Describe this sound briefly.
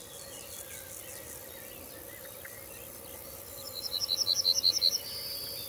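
Summer field ambience of insects and birds.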